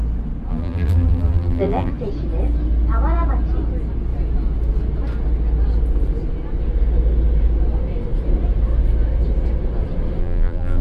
tokyo, inside subway
inside a tokyo subway train
international city scapes - social ambiences and topographic field recordings
Japan, July 2010